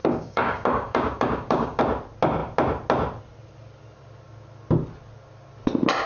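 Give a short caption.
A hammer striking wood: scattered knocks.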